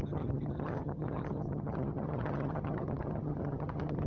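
Wind blowing across the microphone: a loud, steady low rumble with frequent crackles.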